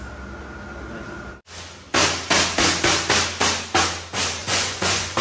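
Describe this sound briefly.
Hammer blows on the steel frame.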